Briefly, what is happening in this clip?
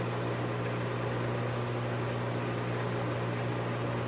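Film projector running: a steady motor and fan hum over hiss.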